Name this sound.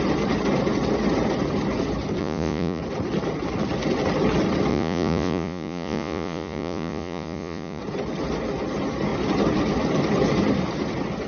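rain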